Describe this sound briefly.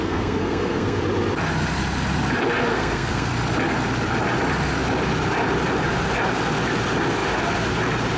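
Dump truck diesel engines running while the tipper beds are raised and a load of dirt and rock slides off.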